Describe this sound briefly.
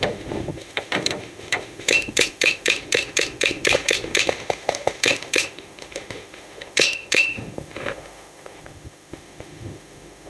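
Paintball marker firing.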